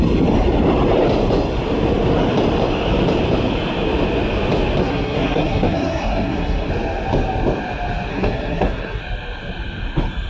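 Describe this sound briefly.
Kyiv metro train pulling into the station, its wheels clacking over the rail joints with a steady high squeal.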